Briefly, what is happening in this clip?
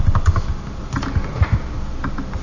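Typing on a computer keyboard.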